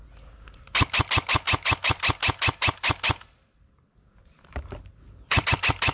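Airsoft rifle firing two rapid strings of loud shots, about six a second: the first starts about half a second in and runs a little over two seconds, the second starts near the end.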